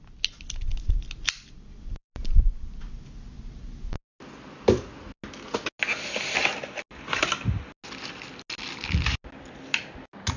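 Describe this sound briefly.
Close-miked handling of small plastic and cardboard items.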